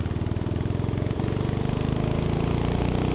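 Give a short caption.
Motorcycle engine heard from the rider's seat while riding.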